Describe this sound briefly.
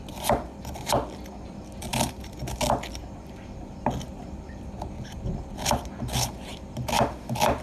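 Kitchen knife chopping an onion on a cutting board.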